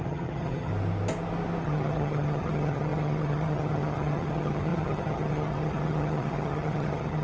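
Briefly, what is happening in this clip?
Microwave oven running as it heats food: a steady whir with a low electrical hum.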